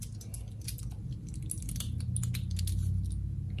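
Stainless steel bracelet of a heavy Invicta Hydromax Reserve watch clicking and clinking as the watch is handled and put on the wrist: a run of small, sharp clicks over a low hum.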